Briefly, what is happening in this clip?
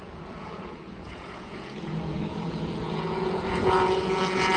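Pure stock race car engines running at speed on the track, one car at a time, the sound swelling and falling in pitch as each car passes.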